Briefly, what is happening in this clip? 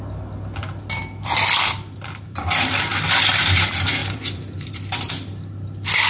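Cooked clam shells clattering against a wire skimmer and scraping an aluminium pan as the clams are scooped out, in several short bursts.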